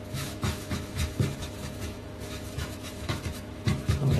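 Hands rolling and pressing a log of multigrain bread dough on a floured wooden board: soft rubbing with light, irregular thumps, a little louder near the end.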